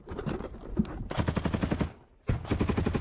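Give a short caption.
Automatic gunfire in the trench: a few scattered shots.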